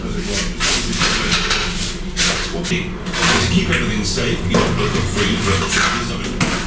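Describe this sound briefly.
Plastering trowel scraping sand-cement render on and off a board and spreading it onto the wall.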